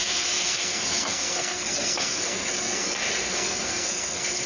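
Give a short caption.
Car radiator assembly machine running.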